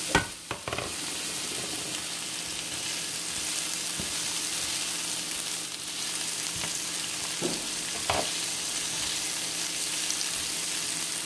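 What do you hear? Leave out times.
Diced onions sizzling in olive oil in a nonstick frying pan as they sweat, with a steady frying hiss.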